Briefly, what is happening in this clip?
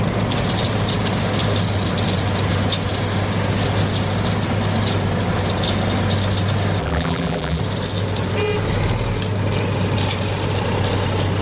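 Heavy diesel engines of a DAF XF95 tipper truck and a Wirtgen W2000 cold milling machine running together, a loud steady low drone while the milling machine's conveyor loads asphalt millings into the truck.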